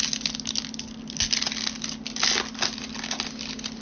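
Foil trading-card pack wrapper crinkling as hands pull it open, a dense run of irregular sharp crackles, loudest about halfway through.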